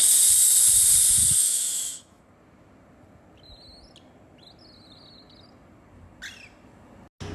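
Young cockatiel giving a loud, high hiss lasting about two seconds, the defensive warning hiss of an alarmed cockatiel. A few faint soft chirps follow, then one short call near the end.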